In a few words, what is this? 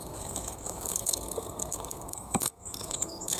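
bird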